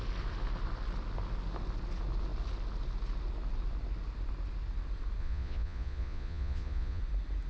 a humming house ventilation, passengers and some cars passing by the snow covered small street
international city scapes and social ambiences
Magyarország, European Union